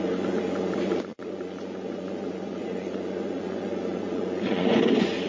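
Steady electrical hum made of several evenly spaced tones, with the sound cutting out for an instant about a second in. A short, louder burst of noise about four and a half seconds in.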